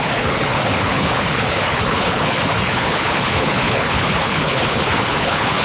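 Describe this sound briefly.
Steady rush of a small mountain stream cascading over boulders.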